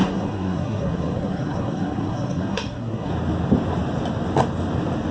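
Four light, sharp clicks and taps of small plastic items being handled, a bottle of colouring and plastic containers, over a steady low hum.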